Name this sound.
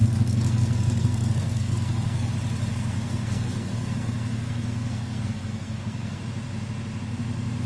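car engine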